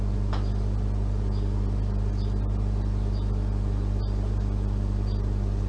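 A steady low hum that holds the same level throughout, with nothing else distinct in it.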